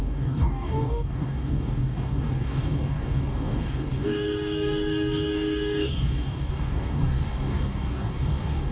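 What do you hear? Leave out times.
Steady rumble of road traffic and vehicle running noise.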